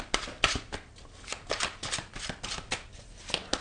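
A deck of tarot cards being shuffled by hand: a run of short, irregular card clicks and flicks.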